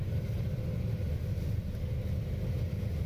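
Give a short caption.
Combine harvester running under load while harvesting soybeans, heard from inside the cab as a loud, steady low rumble.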